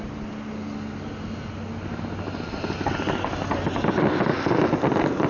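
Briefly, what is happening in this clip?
Fireworks display: aerial shells and low fountains firing and bursting, a dense run of bangs over continuous crackling.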